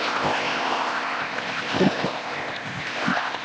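Wind on the microphone and small waves lapping on a sandy shore, with a couple of soft thumps about halfway through.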